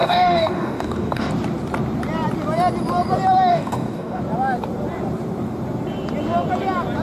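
Men's voices talking and calling over general crowd chatter at an outdoor cricket ground, with a few faint knocks.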